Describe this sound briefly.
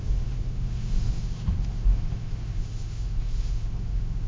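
Low, steady road and tyre rumble inside the cabin of an electric Volkswagen Golf Blue-e-motion while it is driven, with no engine note.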